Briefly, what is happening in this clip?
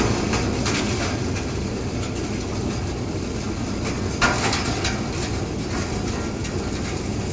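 Wood hammer mill running, grinding logs and branches into sawdust: a loud, steady, dense noise broken by several sharper knocks spread through.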